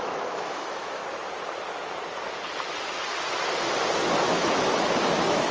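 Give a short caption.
Sea waves breaking and washing up a beach.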